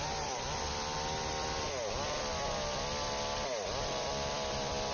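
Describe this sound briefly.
Small two-stroke chainsaw running at high revs with its chain cutting into a wooden block; the engine pitch rises and falls over and over as the chain works through the wood.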